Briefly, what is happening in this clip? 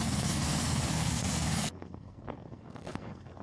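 MH-60S Seahawk helicopter running close by as it hovers over a ship's flight deck.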